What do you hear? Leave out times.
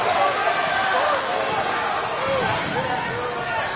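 Live basketball game sound on a hardwood court: basketball dribbles and many short, high sneaker squeaks as players cut and drive, over steady crowd chatter in a large gym.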